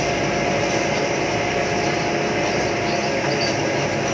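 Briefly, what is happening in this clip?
Daewoo BH115H city bus under way, its Voith automatic transmission whining loudly over the diesel engine.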